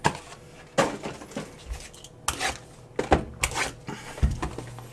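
Handling of a cardboard trading-card box and its plastic-wrapped packs: scattered taps, crinkles and short tearing rustles.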